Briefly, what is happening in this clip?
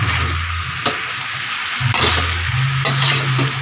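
Oyster mushrooms and tempeh sizzling in a hot wok, stirred with a metal spatula. Irregular sharp scrapes and knocks of the spatula against the wok sound over a steady frying hiss.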